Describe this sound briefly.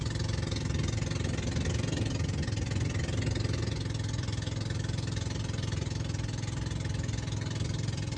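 Suzuki Skydrive 125 scooter's single-cylinder four-stroke engine running steadily while riding, with steady road and wind noise over it.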